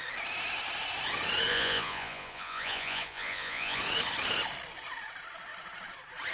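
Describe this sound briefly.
A 1:24-scale micro RC car's brushless motor and geartrain whine, heard close up from a camera riding on the car. The pitch climbs and falls over and over as the throttle is worked.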